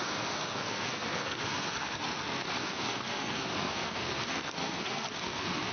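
Steady rushing of a flooded creek, a torrent of floodwater pouring through the channel under a bridge.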